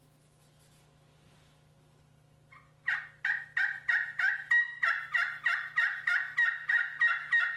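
Slate friction turkey call in a walnut pot, worked with a wooden striker, yelping: after about three seconds of quiet, a steady run of about four yelps a second, each breaking over from a high note to a lower one. The tone is fairly high-pitched with not a lot of rasp.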